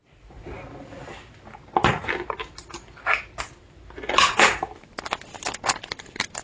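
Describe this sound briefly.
A few faint clicks.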